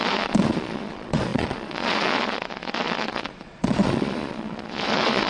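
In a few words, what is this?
fireworks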